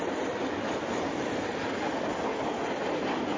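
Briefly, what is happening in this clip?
Freight train cars rolling past close by, a steady loud clatter of steel wheels clacking over the rail joints.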